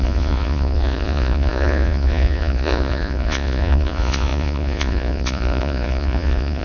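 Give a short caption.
A bicycle ridden slowly up a very steep climb: a steady low rumble with a few scattered sharp clicks and creaks from the bike under load.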